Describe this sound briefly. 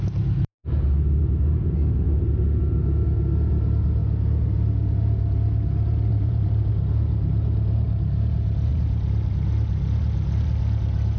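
Turbocharged E85 car engine idling steadily, a low even drone, while a new MAP sensor calibration is tried on its Haltech engine management.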